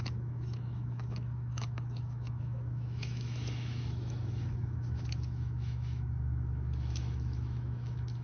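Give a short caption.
Scattered small clicks and rubs of plastic Beyblade parts being handled.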